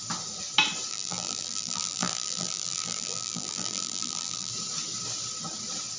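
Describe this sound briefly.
Chopped onion and garlic sizzling in oil in a small pot.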